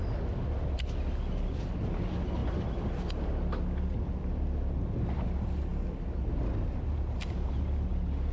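Fishing boat's engine running steadily with wind buffeting the microphone and water noise over it. Three sharp clicks stand out: about half a second in, around the middle, and near the end.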